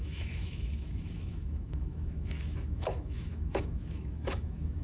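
Fingers pressing into and kneading a fluffy, sugar-coated slime: crackly rustling, then three short pops about two-thirds of a second apart, each falling in pitch, the first the loudest.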